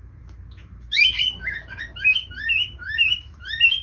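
Rosy-faced lovebird calling in a quick series of sharp chirps, about two a second, each dropping in pitch, starting about a second in. The bird is shut in its cage and calling to be let out.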